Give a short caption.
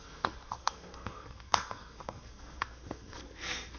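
Lego plastic plates and bricks clicking and tapping as they are handled and pressed together on a tabletop: a scatter of light, irregular clicks.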